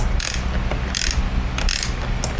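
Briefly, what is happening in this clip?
Small wrench tightening a GoPro mount screw: metal clicks and short scraping strokes as the wrench is turned and shifted.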